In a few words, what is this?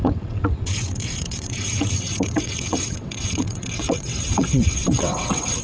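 boat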